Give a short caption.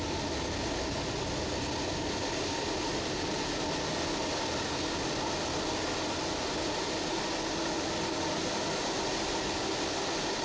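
Train running at speed, heard from inside the locomotive's cab: a steady rumble of wheels on rail and the locomotive's running noise at an even level.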